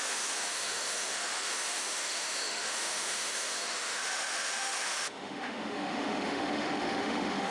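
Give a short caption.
Table saw running as a 15 mm OSB panel is pushed through it, a steady even noise.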